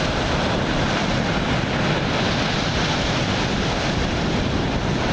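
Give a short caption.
Baltic Sea surf: waves breaking steadily along the shore, with wind buffeting the microphone.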